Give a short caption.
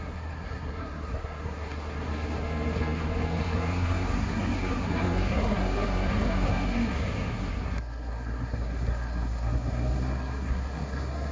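2008 Case IH Puma 195 tractor's six-cylinder diesel engine idling steadily.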